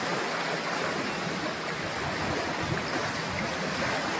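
Low, steady wash of small lake waves against a rocky shoreline.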